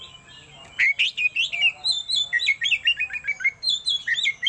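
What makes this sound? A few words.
magpie-robin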